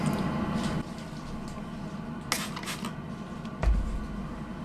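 A few light mechanical clicks and a dull thump just under four seconds in, from the controls of a stopped metal lathe being worked by hand, over a faint low hum.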